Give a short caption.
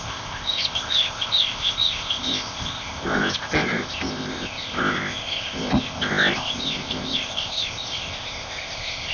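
Six-week-old Thai Ridgeback puppies at play.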